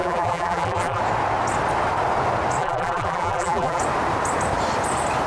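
Outdoor ambience: a steady hiss with scattered faint high chirps. About five seconds in, a quick run of light clicks and taps begins.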